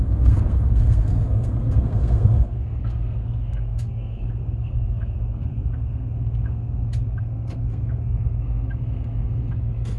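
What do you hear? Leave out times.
Cabin of a highway coach on the move: steady low engine and road rumble.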